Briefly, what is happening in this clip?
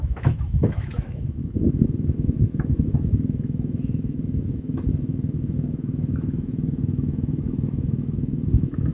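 A small fishing boat's engine running steadily at low speed with an even, low hum.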